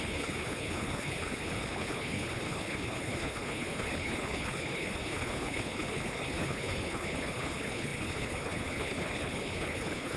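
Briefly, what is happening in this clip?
Steady, unbroken rushing noise of a helicopter in flight, picked up by a camera riding on it, with wind on the microphone.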